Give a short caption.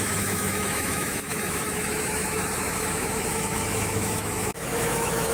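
Tractor-driven wheat thresher running while bundles of cut wheat are fed into it: a loud, steady machine drone with a constant hum from the tractor engine and the spinning drum and pulleys.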